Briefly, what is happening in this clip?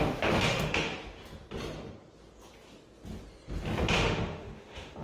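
Linoleum-covered plywood subfloor panels being pried up and shifted by hand.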